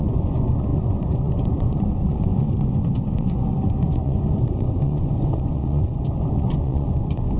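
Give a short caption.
Steady rumble of road and engine noise inside a moving car, with scattered light ticks.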